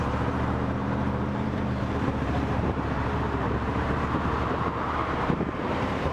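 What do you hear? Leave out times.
Inside a LiAZ-677M bus under way: its ZIL V8 petrol engine drones steadily.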